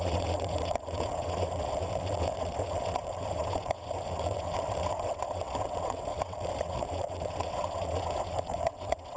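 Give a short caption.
Bicycle coasting fast down a gravel road: a steady rush of wind on the camera microphone mixed with tyre noise on gravel, with a few brief knocks and rattles from the bike over bumps.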